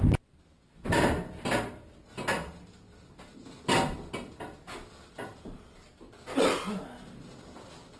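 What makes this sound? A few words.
wind, knocking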